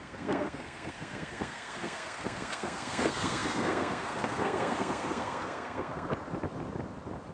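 A car with a bunch of racing cyclists close behind it passing close by, with wind buffeting the microphone; the rushing noise builds to its loudest about three to five seconds in, then eases.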